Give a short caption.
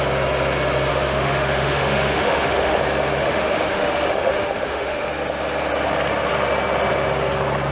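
Deutz four-cylinder diesel engine of a 2000 Bobcat 863 skid steer running steadily.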